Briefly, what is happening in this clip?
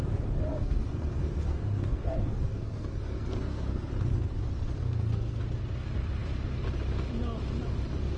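Inline skate wheels rolling over rough concrete with wind buffeting the microphone: a steady low rumble that keeps rising and falling.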